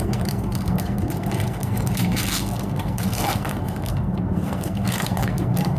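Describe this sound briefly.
Foil wrapper of a Pokémon trading card booster pack crinkling and crackling irregularly as it is cut open and the cards are pulled out, over a steady low hum.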